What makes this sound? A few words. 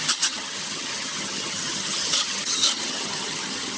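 impact driver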